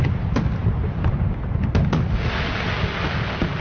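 Aerial firework shells bursting: a run of sharp bangs over a continuous low rumble, with a steady hiss setting in about halfway through.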